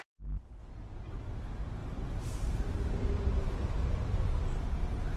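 Steady road-traffic noise with a low engine rumble, building up after a brief gap near the start, with a short hiss about two seconds in.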